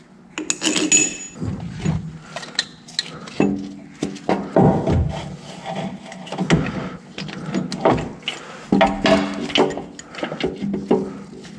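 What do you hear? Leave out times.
Metal clinks and knocks of bolts and hand tools as bolts are moved over to a replacement AC compressor and it is bolted into place.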